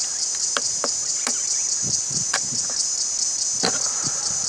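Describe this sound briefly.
A steady, high-pitched chorus of insects trilling.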